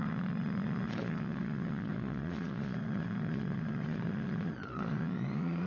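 Motor glider's propeller engine, on its mast just behind the cockpit, running steadily before takeoff. About five seconds in, its pitch dips sharply and then climbs back up.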